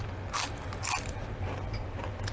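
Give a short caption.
Crisp food being bitten and chewed close to the microphone.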